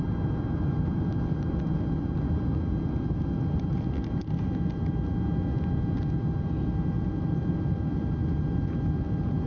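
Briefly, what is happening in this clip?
Steady jet engine and airflow rumble inside the cabin of a Boeing 747SP descending on approach with its flaps extended, with a faint steady whine over it.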